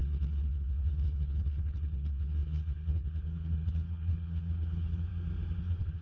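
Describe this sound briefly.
Snowmobile engine running close to the microphone.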